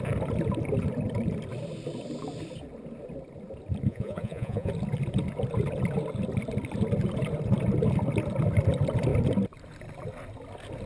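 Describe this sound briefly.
Muffled underwater bubbling of a scuba diver's exhaled breath, heard through the camera's waterproof housing.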